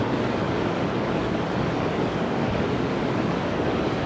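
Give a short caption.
Steady rumble and hiss of a distant JR Central 373 series electric train approaching along the track, still far off.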